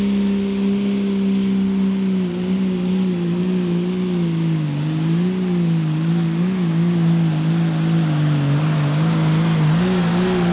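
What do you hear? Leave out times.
Hot Farm pulling tractor's engine at full throttle down the track, its pitch wavering as it loads up against the weight-transfer sled.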